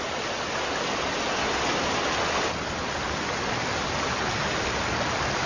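Steady rushing of a river running high and fast, swollen with autumn rain. The sound shifts slightly a little under three seconds in.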